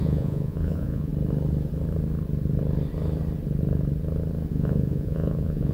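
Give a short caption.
Domestic cat purring steadily and close up, a low rumble that swells and eases in a regular rhythm.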